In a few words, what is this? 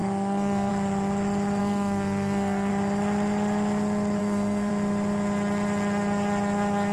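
drone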